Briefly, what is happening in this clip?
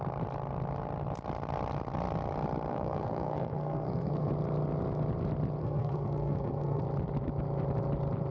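Touring motorcycle engine running under way, pulling through the gears. Its pitch climbs steadily, drops back sharply at each of three upshifts, and climbs again.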